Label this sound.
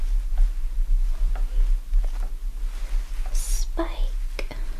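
whispering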